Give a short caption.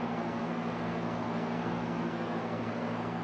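A running machine makes a steady motor hum over an even rushing noise, with no pauses.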